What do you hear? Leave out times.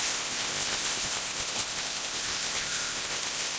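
Pork shank chops sizzling steadily in hot oil in a frying pan on medium-high heat.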